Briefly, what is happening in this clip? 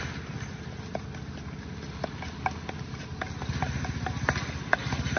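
A small engine running steadily with a fast, even low pulse.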